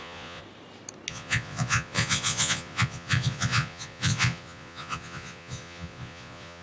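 Typing on a computer keyboard: a quick run of key clicks lasting about three seconds, then a few scattered keystrokes.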